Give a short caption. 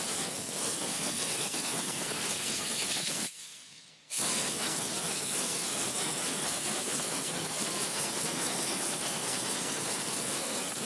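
Compressed-air blow gun hissing loudly as it blasts dust out of a car AC blower motor's squirrel-cage fan.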